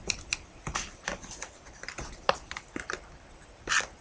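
A folded paper model of a pistol handle being handled: a quick, irregular string of light clicks and crackles of paper under the fingers, with a longer rustle about four seconds in.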